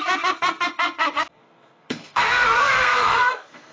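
A man screaming. First comes a rapid run of short, pitched cries, about seven a second. After a brief pause there is one long, loud scream with a wavering pitch.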